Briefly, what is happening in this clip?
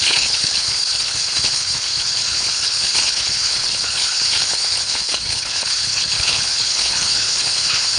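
Kugoo G-Booster electric scooter rolling along a paved path: a faint, steady high hiss of tyres and air, with a thin faint whine and occasional small clicks from bumps.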